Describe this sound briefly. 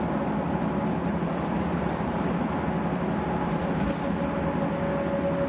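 Volvo B7RLE bus with its ZF automatic gearbox, heard from inside the passenger saloon while under way: a steady engine and drivetrain drone.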